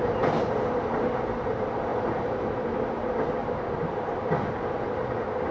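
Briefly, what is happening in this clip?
Running sound inside the motor car of a JR East E131-600 series electric train travelling at a steady speed. A steady rolling noise carries an even hum, with occasional clicks of the wheels passing over rail joints.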